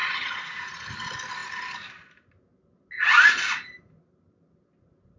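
Kyosho Mini-Z radio-controlled car's small electric motor whining as it runs on a hardwood floor, fading out about two seconds in. A second later comes a short, loud burst of motor whine rising in pitch, which cuts off about four seconds in.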